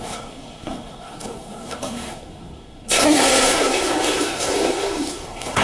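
Water poured from a plastic bucket into a toilet bowl, gushing and splashing for about three seconds, starting a little over two and a half seconds in; this is water run through a newly set one-piece toilet to check its outlet seal for leaks. A sharp knock follows as the pouring ends.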